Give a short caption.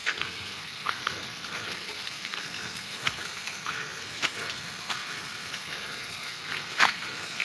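Footsteps on a gravelly dirt forest path: a string of short crunches and sharper clicks over a steady background hiss.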